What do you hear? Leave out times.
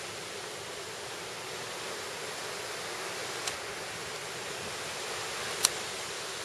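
Steady wash of sea surf and wind.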